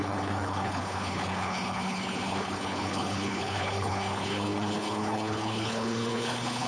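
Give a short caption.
BMW E34 race car's engine at racing speed, heard from inside the stripped cabin.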